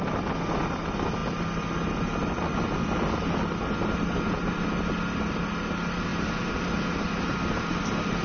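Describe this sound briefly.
Motorcycle engine running steadily at cruising speed, heard from the moving bike, under a steady rush of wind and road noise.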